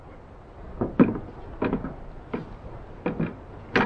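Deer antlers knocking against plastic buckets and the tailgate as they are put back, a string of separate knocks with a few close together near the end.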